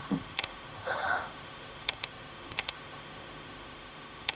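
Computer mouse clicking: one sharp click at the start, then four quick double clicks spread over the next few seconds.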